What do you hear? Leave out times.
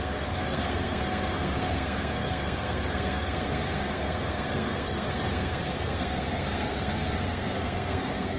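Kubota ER470 combine harvester running steadily while cutting rice, its diesel engine and threshing machinery giving a deep, even mechanical drone.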